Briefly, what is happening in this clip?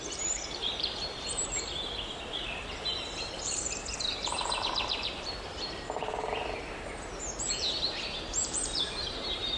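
Many small birds singing and chirping over a steady outdoor background.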